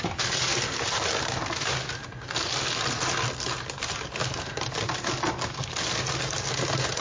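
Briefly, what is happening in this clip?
Wax paper rustling and crinkling as it is handled, with irregular clicks and knocks as a plastic Fiskars sliding paper trimmer is set on it and lined up.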